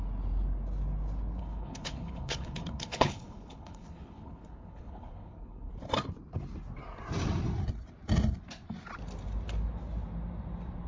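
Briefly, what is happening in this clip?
Handling noise from work on a window frame: a few sharp clicks and knocks.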